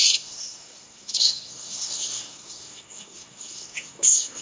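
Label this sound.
baby monkey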